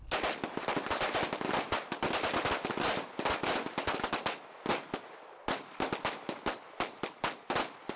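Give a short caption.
Rapid pistol fire from several shooters on a firing line at once.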